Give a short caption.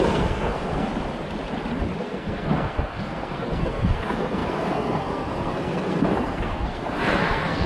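Wind buffeting the microphone over small waves washing in shallow water, with a few louder swells of wash.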